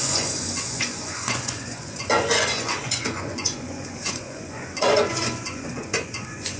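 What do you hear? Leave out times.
Hot oil sizzling around dough balls frying in a wok, with a metal slotted spoon scraping and clinking against the pan.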